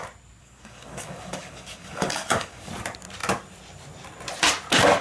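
Skateboard on a concrete floor, the board and wheels knocking against the concrete several times, with the loudest knocks near the end.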